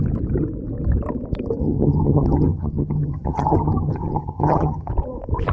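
Underwater sound heard through a submerged camera: a muffled, low rumble of water churning with bubbles, with many small clicks and crackles of bubbles and knocks against the housing.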